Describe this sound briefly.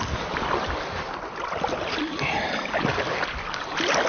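Shallow sea water splashing and sloshing in irregular surges, with some wind on the microphone.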